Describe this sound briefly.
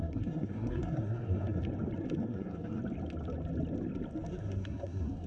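Underwater ambience over a coral reef: a steady, fluctuating low rumble of water moving against the camera, with a scattered fine crackle throughout.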